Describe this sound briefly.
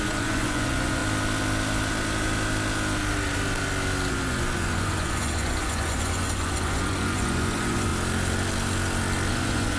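Small single-cylinder four-stroke engine of a CT70-clone mini bike running under way, its pitch dipping and picking up again a few times as the throttle changes.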